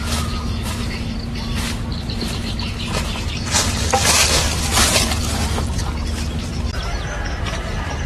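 Footsteps rustling and crunching through dry leaves and brush, loudest for about a second and a half midway as the walker passes close. Faint high chirping runs underneath throughout.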